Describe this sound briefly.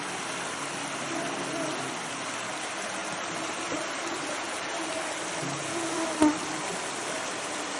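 Shallow river running over a gravel bed, a steady rush of water.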